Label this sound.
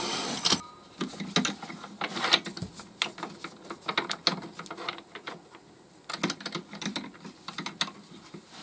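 lathe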